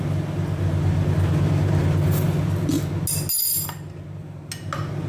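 Metal spoon clinking against a glass jar while stirring salt into a salad dressing: a short cluster of clinks about three and a half seconds in and another single clink near five seconds, over a steady low hum.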